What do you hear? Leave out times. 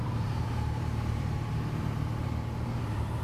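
A Piper Dakota's six-cylinder Lycoming O-540 engine and propeller running steadily at cruise, heard inside the cabin in flight.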